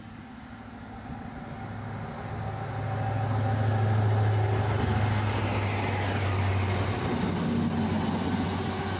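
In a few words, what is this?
train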